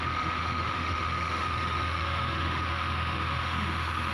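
Tata tipper truck's diesel engine running steadily while its hydraulic hoist tips a full load of soil, with a steady high whine over the low engine note.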